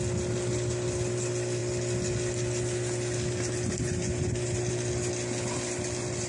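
Aquarium air pump humming steadily as it drives a sponge filter, with bubbling water over the hum.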